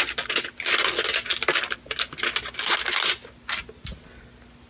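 Crinkling and rustling of a plastic stamp case and sheet with small clicks as a stamp is picked out and handled, falling quiet about four seconds in.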